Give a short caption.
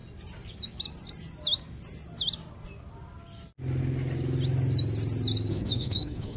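A caged blerengan (cikrak daun) singing in full voice.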